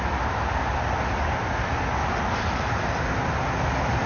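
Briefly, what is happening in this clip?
Twin-engine jet airliner climbing out after takeoff, its engines running with a steady thin whine over broad noise.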